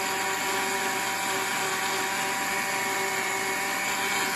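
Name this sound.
blender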